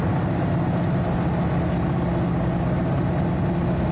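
North American T-6 Texan's Pratt & Whitney R-1340 nine-cylinder radial engine running at a steady drone, heard from inside the open-framed cockpit in flight with a rush of air noise.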